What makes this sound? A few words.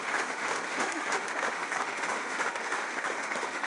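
applause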